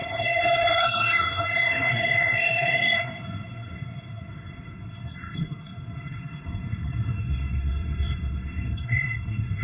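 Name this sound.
train horn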